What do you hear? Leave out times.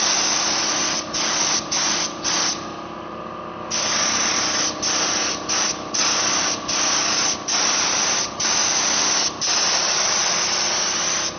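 Gravity-feed air spray gun hissing in many short bursts as the trigger is pulled and released, with a few longer pauses.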